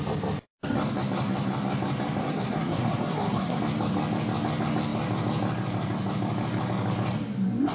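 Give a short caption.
Turbocharged Mazda RX-7 drag-car engine running loud on a chassis dyno.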